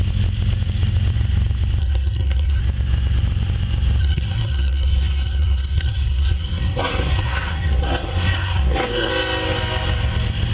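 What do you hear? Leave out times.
Kansas City Southern diesel freight locomotives approaching with a steady low rumble.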